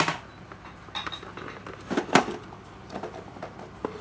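Hard plastic power-tool battery chargers knocking and clattering as they are handled and shifted, with a cluster of knocks at the start, a sharp knock about two seconds in, and lighter ticks in between.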